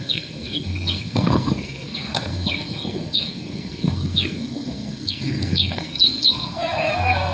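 Two roosters fighting, wings flapping and beating in a loud burst about a second in, with a sharp knock a second later. Short, high bird chirps repeat throughout.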